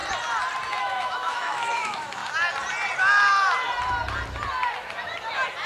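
Several people calling and shouting over one another, with one louder shout about three seconds in and scattered sharp knocks.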